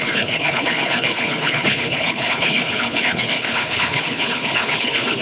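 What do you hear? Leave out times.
Lathe boring bar cutting the bore of a large spoked gear wheel's hub: a steady, harsh metal-on-metal scrape full of fine rapid ticks.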